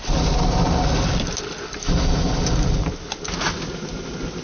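Gusty low rumbling of wind on the microphone in two spells, with a few sharp crackles from a small brushwood fire.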